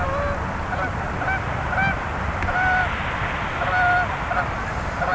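Canada geese honking: a steady string of short honks, about two a second, some with a rising or falling inflection.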